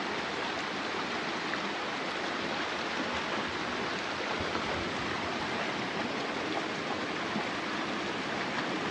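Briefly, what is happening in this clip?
Mountain stream rushing steadily over rocks into a pool, a continuous even sound of running water.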